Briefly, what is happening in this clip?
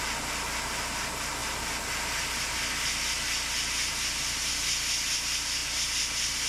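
Airbrush spraying paint onto a crankbait lure.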